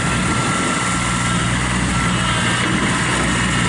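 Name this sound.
tractor engine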